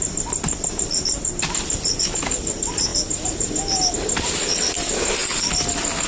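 Insects chirping in a steady, high-pitched, rapidly pulsing trill, with a second chirp repeating every second or so. There are faint scattered footfalls and rustles of people walking through dry undergrowth.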